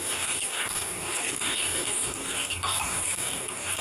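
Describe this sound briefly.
Wooden spatula stirring gulaman (agar) and sugar in water in a pan, scraping over the pan's bottom in short, irregular strokes with light swishing of the liquid, as the agar is stirred until it dissolves.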